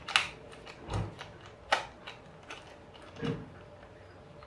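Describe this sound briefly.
Screwdriver undoing small screws in a Babyliss hair dryer's plastic handle: irregular clicks and scrapes of the tip on the screws and of hands moving the plastic parts.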